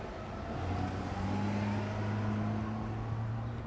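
A motor vehicle's engine running close by with a steady low hum. It grows louder about a second in and eases off near the end.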